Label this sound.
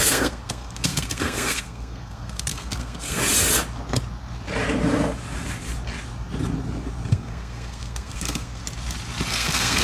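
sponge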